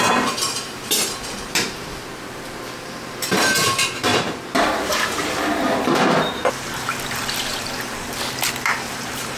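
Metal lids and utensils clanging: a stove lid worked with iron rods, then large aluminium soup-pot lids being lifted and set down and a ladle knocking against the pots. The ringing clangs and scrapes come in several separate clusters.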